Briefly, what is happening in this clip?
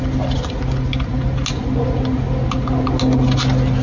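Small scattered clicks and rustling of gear being handled and rummaged out of a military-surplus bread bag, over a steady low hum.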